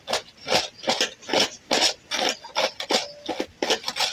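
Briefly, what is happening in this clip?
A knife cutting through a cabbage over a tray.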